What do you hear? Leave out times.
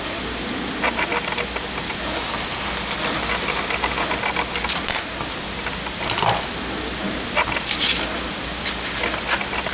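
Light, irregular clicks and short scrapes of a Tyson balsa stripper's blade cutting balsa ribs against an aluminum template, over a steady high-pitched whine of two tones.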